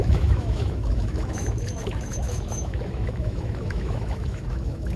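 Wind on the microphone and water at the shoreline, a steady low rumble. A faint thin high whine sounds briefly about one and a half seconds in.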